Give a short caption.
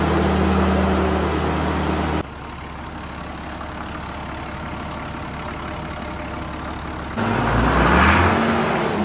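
Freshly rebuilt Allis-Chalmers Two-Ten tractor's six-cylinder diesel engine running loud on a cold start.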